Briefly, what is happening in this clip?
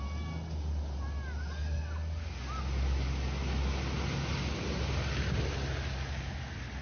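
Cars driving through a flooded ford: the wheels throw up spray and push through the water with a steady rush, and engines run low underneath.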